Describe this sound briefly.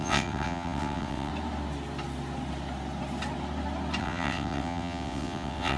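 Steady hum of machine-shop machinery, likely a lathe motor running, with a few light metal clicks and knocks as the drive shaft is handled.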